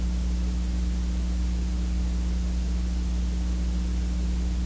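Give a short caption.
Steady electrical mains hum with hiss from the sound system's microphone and recording chain, unchanging throughout.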